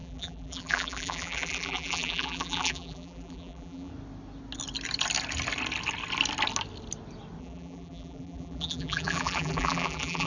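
Water poured from a clear pitcher into small cups, three separate pours of about two seconds each with short pauses between.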